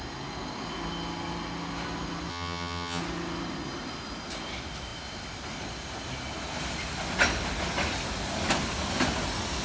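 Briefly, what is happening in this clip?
New York City Subway D train of R68 cars pulling away from the terminal and coming closer: a steady low rumble.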